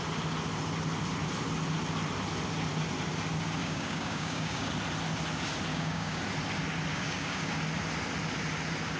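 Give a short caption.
Concrete mixer with a built-in lift hoist running steadily, its drive giving a constant droning hum.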